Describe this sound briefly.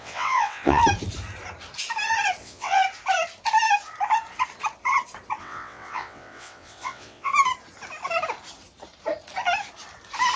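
Young puppies whimpering and whining in many short, high, falling cries, one after another.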